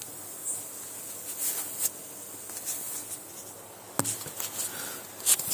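Handling noise of a phone being moved over a workbench: scattered light clicks and rustles, with a sharp click about four seconds in and a cluster of ticks near the end.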